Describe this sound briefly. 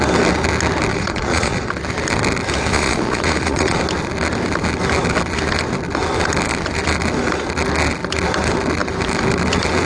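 A bicycle riding on a paved road, heard from a camera mounted on the bike: steady tyre and road noise with frequent small clicks and rattles.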